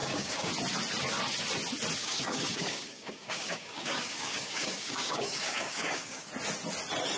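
Loose wood shavings rustling and scattering in irregular scrapes as a boxer dog digs into them and tosses them about.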